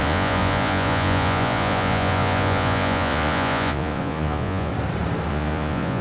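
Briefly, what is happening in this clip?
Haybuster hay grinder grinding round hay bales: a steady engine drone under the rushing of the grinding hay.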